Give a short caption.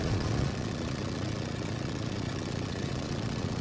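Electric motor and propeller of a Sebart Cessna S 30-50 E model airplane running with a steady buzz.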